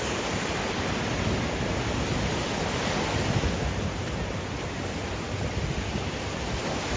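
Sea surf breaking and washing up the beach in foam, a steady rushing noise, with wind rumbling on the microphone.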